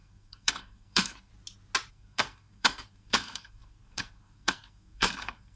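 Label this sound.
budgie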